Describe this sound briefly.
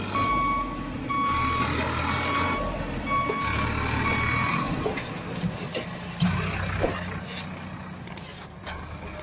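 Heavy vehicle engine running steadily.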